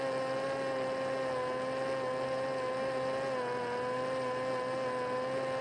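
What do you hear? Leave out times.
Parrot Disco fixed-wing drone's electric motor and pusher propeller running at a steady cruise. It makes a constant whine that wavers slightly in pitch, over a rush of wind noise.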